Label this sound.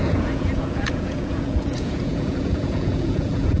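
wind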